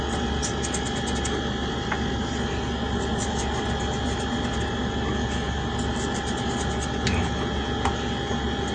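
A steady background hum holding several steady tones, with faint light clicks and rubbing as a hand rubs salt onto a raw grouper.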